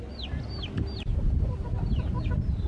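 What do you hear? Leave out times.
Steady low rumble of a jet airliner's engines climbing away at a distance, with short, high chirps from birds repeating over it, each one falling in pitch.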